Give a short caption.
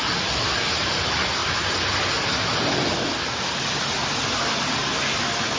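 Hot-spring water running steadily into a bath tub and spilling over its rim, an even splashing rush.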